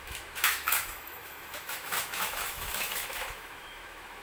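Plastic toy train-track pieces clicking and clattering against each other and the tiled floor as they are lifted out of a plastic tray and set down, in scattered clicks, the sharpest about half a second in and near the end.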